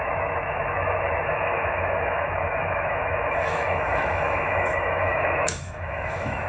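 Xiegu G90 HF transceiver's speaker putting out steady static and band noise from the 40 m band in LSB, with no station talking. About five and a half seconds in there is a sharp click, and the noise then drops and keeps getting quieter.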